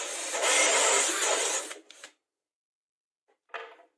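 Cordless drill running a hole saw through a thin wooden board, easing off briefly and then cutting hard before stopping abruptly about one and a half seconds in. A single brief, light knock follows near the end as a cut wooden disc is handled.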